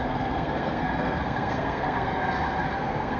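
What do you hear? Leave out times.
Steady murmur of many voices in a large exhibition hall, with a constant engine-like running sound underneath.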